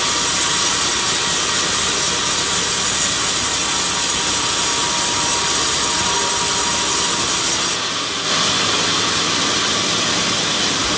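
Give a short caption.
Sawmill band saw running and cutting lengthwise through a hard, old coconut-wood beam: a steady, high-pitched noise of the blade in the timber.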